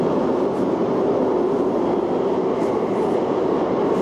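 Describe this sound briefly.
Elizabeth line Class 345 electric train running past below, a steady rumble of wheels on rail with a faint motor whine.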